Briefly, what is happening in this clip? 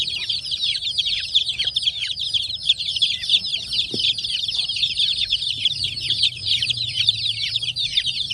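Dozens of baby chickens (chicks) peeping all at once: a dense, unbroken chorus of high-pitched cheeps.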